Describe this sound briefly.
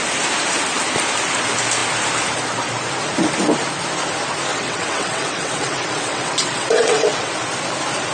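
A steady hiss.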